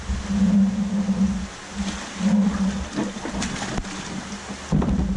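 Water pouring and splashing out of a tipped plastic cooler into a large aquarium tank, with a low hum that comes and goes.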